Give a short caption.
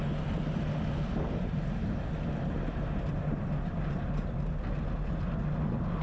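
Road traffic passing a cyclist, several vehicles swelling up and fading away over a steady low rumble of wind on the microphone.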